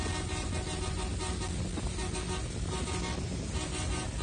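Road vehicle's engine running steadily, heard from on board while driving, with a low hum and a pitched tone that comes and goes every second or so.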